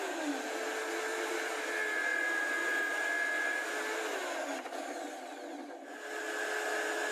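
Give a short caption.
Homemade drill press running and boring into a wooden block.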